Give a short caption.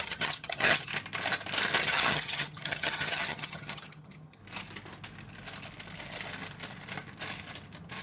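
Plastic wrapping crumpled and crinkled by hand as a blind-box figurine is unwrapped.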